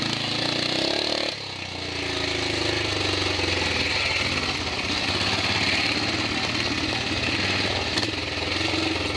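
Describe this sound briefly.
441 BSA Metisse scrambler's single-cylinder four-stroke engine under hard riding, revving up and easing off with the throttle and gear changes, dipping briefly a couple of times.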